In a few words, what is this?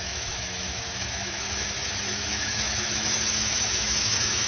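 hiss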